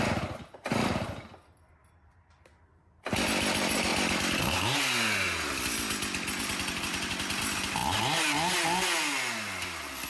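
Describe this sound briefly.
Stihl MS 271 Farm Boss two-stroke chainsaw being pull-started.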